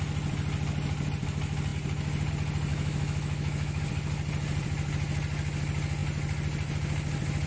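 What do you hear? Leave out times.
Large band sawmill running: its drive engine and band blade give a loud, steady hum.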